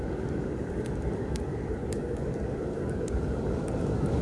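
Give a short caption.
Storm ambience: a steady, deep rumble of wind and storm noise.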